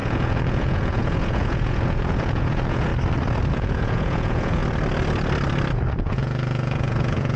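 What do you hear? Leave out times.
Go-kart engine heard from the driver's seat at racing speed, its pitch rising and falling with the throttle through the corners.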